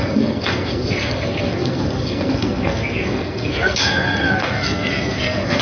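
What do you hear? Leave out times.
Budgerigar hen shifting in a clay nest pot: soft rustling and a few sharp clicks over a steady hiss, with faint bird chirps and whistled calls in the background.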